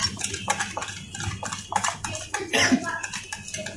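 Wire whisk beating egg and sugar in a bowl: rapid ticking strokes against the bowl, several a second. One short, loud burst about two and a half seconds in stands out above the whisking.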